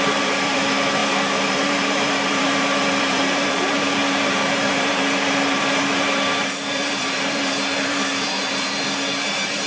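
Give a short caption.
Bosch table saw running steadily, its motor holding a constant hum while small pieces of wood are fed through the blade at an angle with the mitre gauge.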